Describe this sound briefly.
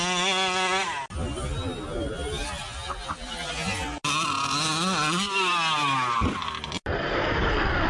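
Losi MTXL 1/5-scale RC monster truck's modified Rovan 45cc two-stroke engine with a tuned pipe, revving hard, its pitch repeatedly rising and falling. The sound is cut into several short pieces, each ending abruptly.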